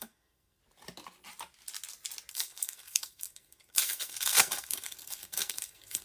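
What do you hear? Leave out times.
Foil trading-card pack torn open.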